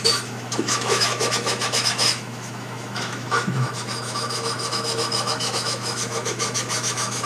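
Fast back-and-forth rubbing of a small abrasive against the metal electrode of a paraffin heater's burner, scouring off surface build-up. It is faint, with a pause of about a second partway through before the strokes go on.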